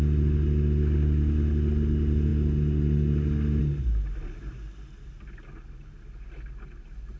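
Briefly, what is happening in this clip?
Small boat's outboard motor running steadily under throttle.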